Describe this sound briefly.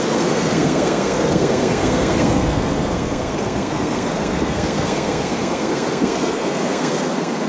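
Fast, shallow river rushing over rocks: a steady hiss of moving water heard close by. A low rumble of wind on the microphone comes and goes beneath it.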